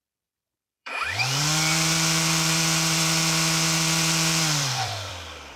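EGO 16-inch cordless carbon fiber string trimmer run on its low-power setting. About a second in, the motor and line head spin up quickly to a steady whine. Near the end the trigger is let go and the motor winds down with a falling pitch.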